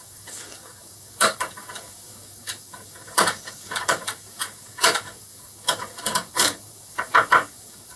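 Lock pick working the pins of an E*S MP5 pin-tumbler door lock cylinder: irregular sharp metallic clicks and ticks as the pins are lifted and set under tension.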